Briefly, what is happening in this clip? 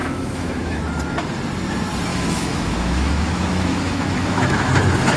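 Heavy diesel engines of an SDLG wheel loader and a dump truck running under load.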